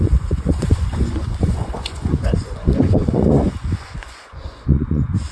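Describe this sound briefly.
A climber's hard breathing and grunts of effort while moving through the rock roof.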